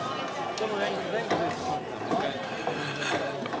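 Indistinct talking and chatter of several people, with a few short clicks; clear close-up speech begins right at the end.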